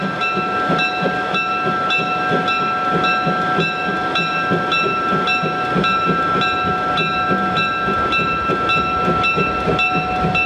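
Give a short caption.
Steam train crossing a bridge, running steadily with a constant high-pitched ringing of several tones held over the rumble.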